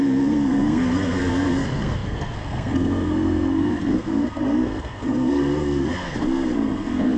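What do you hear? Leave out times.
KTM 250 EXC two-stroke enduro motorcycle engine being ridden hard, its revs rising and falling again and again as the throttle opens and closes, dropping off briefly a few times.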